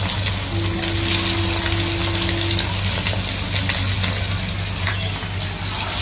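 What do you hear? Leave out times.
Masala-coated fish pieces deep-frying in a pan of hot oil: a steady sizzle with fine crackling pops as the oil bubbles hard around them. The hard bubbling shows the fish is not yet fully fried.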